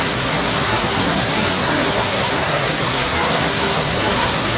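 Parvati River in flash flood, a torrent of muddy water surging past: a steady, loud rush of water with no breaks.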